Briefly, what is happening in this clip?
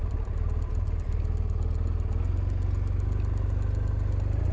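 BMW R 1200 R police motorcycle's boxer-twin engine running under way.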